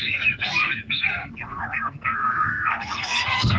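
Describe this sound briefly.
Bush quail calling.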